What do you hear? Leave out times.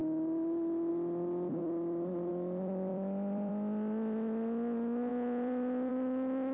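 A Yoshimura Suzuki superbike's four-cylinder engine pulling hard, its note climbing steadily as the revs rise.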